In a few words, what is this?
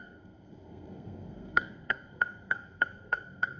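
table tennis ball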